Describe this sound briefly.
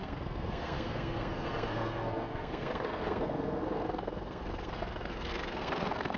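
AW159 Wildcat helicopter flying display manoeuvres, its twin turboshaft engines and rotor running loud and steady with a high turbine whine. A hollow, sweeping tone falls and rises again as it moves past.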